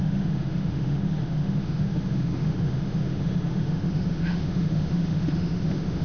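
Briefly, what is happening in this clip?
Pontoon boat's outboard motor running steadily under way, a loud even low drone.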